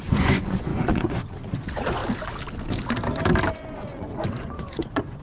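Splashing and irregular knocks and scrapes against a plastic kayak hull as a large flathead catfish is landed, gripped by the jaw and hauled aboard.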